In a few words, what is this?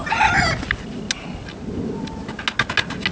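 chicken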